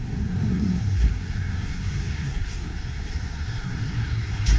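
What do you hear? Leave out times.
Wooden cabinet doors being opened and handled.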